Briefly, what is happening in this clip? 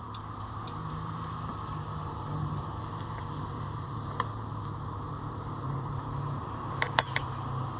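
A steady low mechanical hum whose pitch shifts slightly now and then.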